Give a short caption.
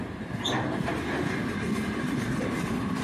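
Container flat wagons of a long freight train rolling past close by: a steady rumble and rush of steel wheels on the rails, with repeated sharp clicks as the wheels run over the track.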